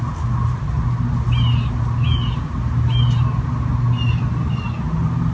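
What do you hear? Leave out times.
A bird chirping.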